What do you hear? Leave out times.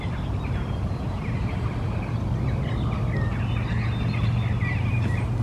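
Birds chirping and calling over a steady low rumble that grows a little louder mid-way.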